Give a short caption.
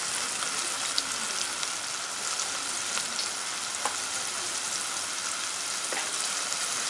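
Bombay duck (bombil) fish pieces frying in hot oil in a pan: a steady sizzle with scattered crackles and pops, growing slowly louder.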